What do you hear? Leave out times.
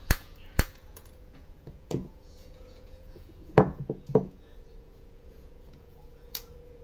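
Sharp metal taps and clicks: a MOSFET held in pliers is knocked against a steel hammer head to crack its package open.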